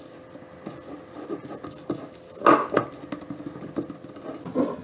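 Hands working soft risen yeast dough in a glass mixing bowl: scattered light taps and handling noises, with one sharp knock against the glass about two seconds in.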